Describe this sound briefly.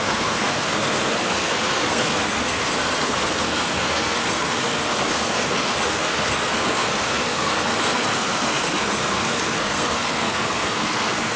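Small forest-stream cascade pouring steadily over rock, a constant rush of water.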